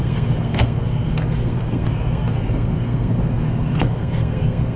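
2018 Topps Series 1 baseball cards being flipped through by hand, with a few faint card flicks, the clearest about half a second in and about three and a half seconds in. A steady low hum runs underneath.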